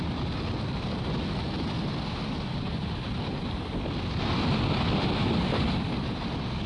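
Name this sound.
wind and surf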